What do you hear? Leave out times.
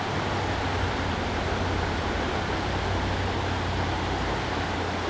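Creek water rushing steadily through a churning riffle.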